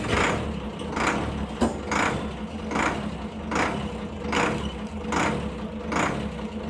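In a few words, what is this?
truck engine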